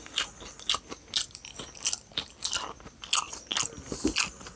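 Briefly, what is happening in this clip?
A person chewing and crunching a mouthful of rice and side dishes.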